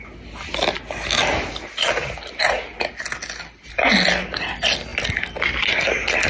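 A person chewing crunchy hot chips close to the microphone: a run of irregular crunches, loudest about three and a half seconds in.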